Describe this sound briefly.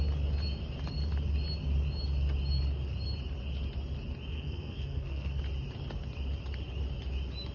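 Night insect chorus: a steady high trill of crickets.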